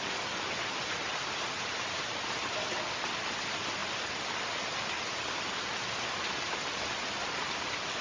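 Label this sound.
rain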